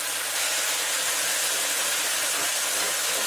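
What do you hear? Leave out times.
Curry paste sizzling and frying in hot oil in a pot, stirred with a silicone spoon. The sizzle starts loudly as the paste goes in and holds steady.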